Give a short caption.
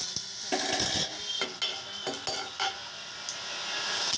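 A metal spoon clicks and scrapes in a pan of hot oil with cumin seeds and dried red chillies.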